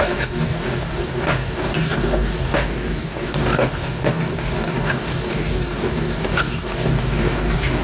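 Metal ladle scraping and clinking against an aluminium wok while stirring and spooning coconut-milk stew, with several sharp clinks about a second apart over a steady low hum.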